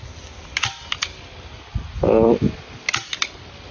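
Sharp clicks of a hand stapler pinning a wrapping onto a wooden log: two clicks about a second in, then a quick cluster of clicks about three seconds in.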